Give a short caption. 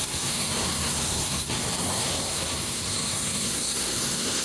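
Backpack brush cutter with a Honda GX35 four-stroke engine running steadily under load, its 2.2 mm nylon trimmer line cutting grass.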